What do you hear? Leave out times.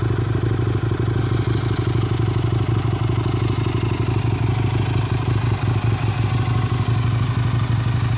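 Aprilia RSV 1000 Tuono's V-twin engine idling at a steady pitch, with no revving.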